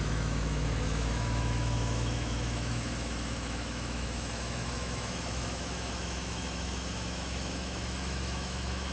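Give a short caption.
Freshly overhauled 2007 MerCruiser 8.1 Horizon V8 gasoline inboard engine running steadily under way, heard through the open engine hatch.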